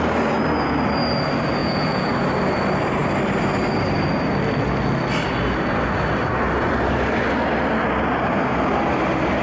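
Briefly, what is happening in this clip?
Steady city street traffic: cars and minibuses passing on a busy road, their engines and tyres making a continuous hum.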